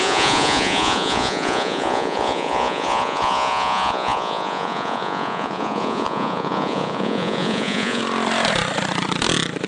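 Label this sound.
mini bike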